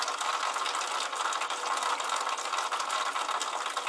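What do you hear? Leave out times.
Water trickling from a downspout and splashing into a puddle: a steady, fast run of tiny splashes with no low rumble.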